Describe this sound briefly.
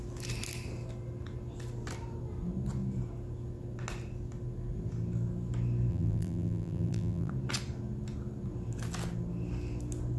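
Scattered faint clicks of a diamond painting drill pen picking up resin drills and pressing them onto the sticky canvas, over a steady low hum.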